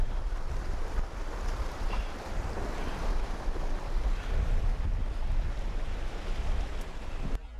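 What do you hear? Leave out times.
Wind buffeting the microphone over small waves washing and splashing against the jetty's granite rocks.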